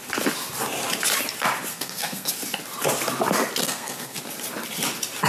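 Pokémon trading cards and a foil booster pack being handled and flicked through: scattered soft rustles and light clicks.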